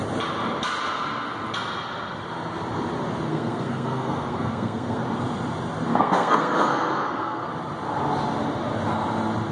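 Steady gym background noise during a heavy barbell bench press attempt, with a louder burst of noise about six and a half seconds in.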